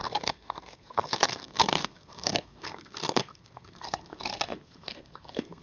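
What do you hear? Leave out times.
Labrador retriever mix dog biting and chewing a dried duck neck bone, with many sharp, irregular crunches as the bone cracks.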